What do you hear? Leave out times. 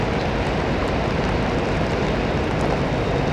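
Steady rain and strong wind, the wind rumbling on the microphone.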